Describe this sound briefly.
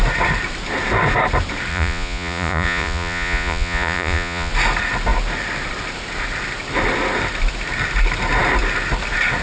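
Mountain bike ridden downhill on a dirt trail: tyres rolling over wooden slats and dirt, with the bike rattling and knocking over bumps.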